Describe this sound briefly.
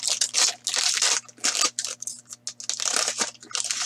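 Trading-card packs being opened by hand.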